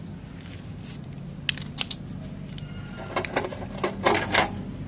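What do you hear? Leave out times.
Small metal parts and tools being handled.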